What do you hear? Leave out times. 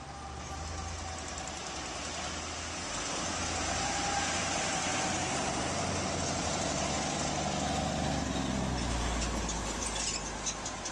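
Fire truck siren winding down.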